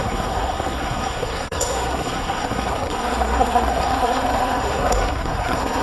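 Ultrasonic non-woven pillow making machine running with a steady mechanical hum, with one sharp click about one and a half seconds in.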